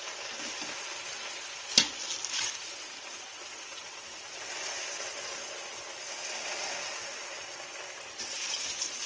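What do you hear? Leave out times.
Freshly washed gongura (roselle) leaves going into hot oil in a steel pot.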